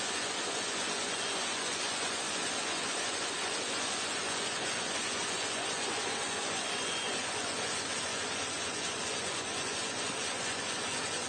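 A kambam, a temple fireworks tower packed with fountain fireworks, burning with a dense, continuous hissing rush of sparks. It is loud and steady, easing a little in the second half.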